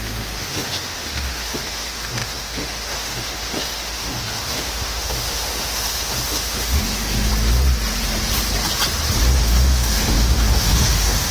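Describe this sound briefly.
Car driving through floodwater, heard from inside the cabin.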